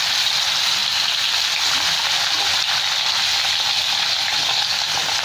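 Salt-and-turmeric-coated fish pieces sizzling steadily as they fry in hot mustard oil in a wok.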